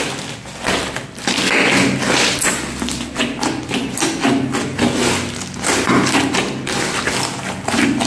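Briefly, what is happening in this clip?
Hands squeezing, stretching and folding a mass of slime mixed with clay and floam beads, giving dense, irregular sticky clicks and crackles.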